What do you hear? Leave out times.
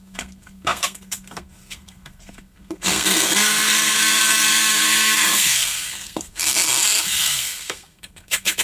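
Knocks and clatter of wood and tools being handled.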